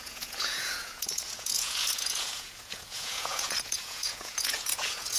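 Scuffs, scrapes and sharp clicks of someone scrambling up gritstone rocks, with rubbing handling noise from the hand-held camera.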